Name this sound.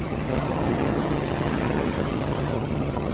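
ocean waves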